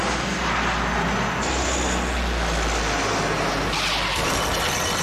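Large four-engine cargo plane running, with a deep steady drone under a rushing noise. About four seconds in the drone drops away and a brighter rushing noise takes over as the plane rolls on the runway.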